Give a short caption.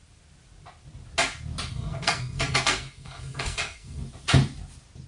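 Cloth scarf rustling and brushing as it is tucked and adjusted around the head, with a string of short sharp knocks.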